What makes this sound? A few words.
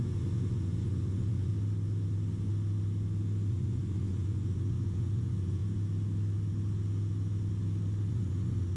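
aircraft engine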